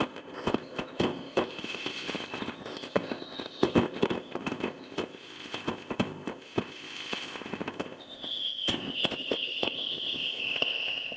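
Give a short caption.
Dominator 'Fast and Furious' 1.4G consumer firework cake firing a rapid, continuous barrage of launch thumps and bursting cracks, with falling whistles heard several times.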